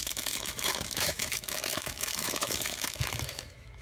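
Pokémon TCG Fates Collide booster pack wrapper being torn open by hand: a dense run of crinkling and crackling that dies away near the end.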